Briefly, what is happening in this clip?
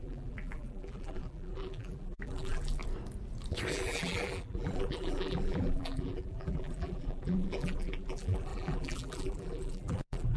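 Wet squelching of a bare hand mixing rice into oily curry gravy on a steel plate, with close-miked chewing of mouthfuls.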